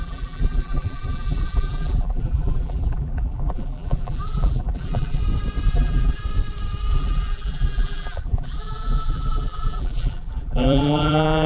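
Small electric gear motors of a Yigong YG258C RC excavator whining in three short runs as it drives and turns on its tracks, with its simulated engine sound switched off. A steady low rumble of wind on the microphone runs underneath.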